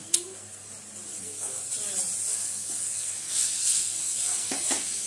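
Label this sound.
frying pan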